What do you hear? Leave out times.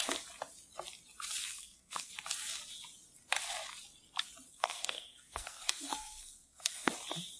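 A silicone spatula folding egg-yolk batter into whipped egg-white meringue in a glass bowl: irregular wet crackles and soft scrapes with each stroke.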